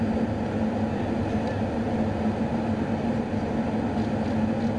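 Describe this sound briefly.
Steady drone of engine and airflow noise inside a KC-135 tanker's boom-operator compartment in level flight, with a constant low hum running under a rushing noise.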